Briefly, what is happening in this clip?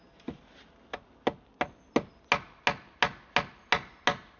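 Wooden mallet knocking a round-wood rail into place against an upright post.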